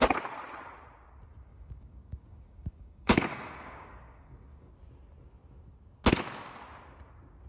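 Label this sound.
rifle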